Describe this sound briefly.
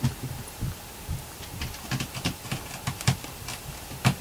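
Cat stepping and pawing about in plastic litter boxes: faint, irregular scratches and clicks of litter and claws.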